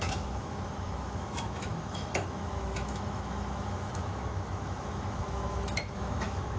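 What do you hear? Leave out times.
Liebherr 954 crawler excavator's diesel engine running steadily as the machine tracks forward onto a lowboy trailer, with irregular clanks and knocks from its steel track chains. A thin steady whine joins in during the later part.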